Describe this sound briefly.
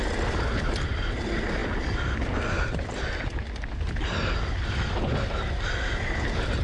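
Mountain bike descending a loose dirt trail at race speed, heard from a camera on the bike or rider: continuous rushing wind on the microphone mixed with tyre roar on the dirt and the rattle of chain and frame over rough ground.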